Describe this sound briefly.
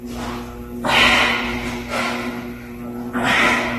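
A woman breathing hard from exertion while holding a plank with shoulder raises.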